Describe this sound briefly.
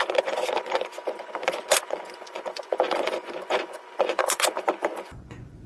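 Vegetables and radish chunks being packed into an earthenware crock by hand.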